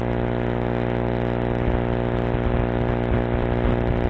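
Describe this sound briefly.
Steady, many-pitched electrical buzz from the FPV quadcopter's analog video link.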